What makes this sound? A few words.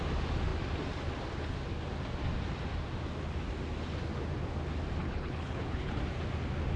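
wind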